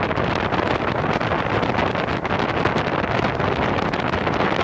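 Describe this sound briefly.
Wind rushing over the microphones of a Samsung Gear 360 camera mounted on the roof of a moving car: a steady, dense noise with small crackles running through it.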